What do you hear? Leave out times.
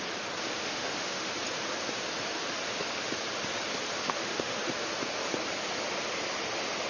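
Steady rush of a waterfall.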